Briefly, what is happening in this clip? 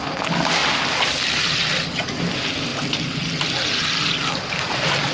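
Liquid fertilizer solution being poured onto garden plants.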